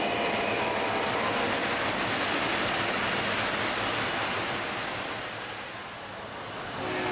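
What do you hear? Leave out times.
Model diesel train on three-rail track running past close by.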